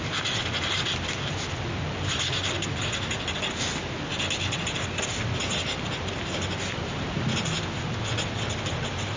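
Pen writing on lined notebook paper: faint scratching strokes in short runs, with brief pauses between words.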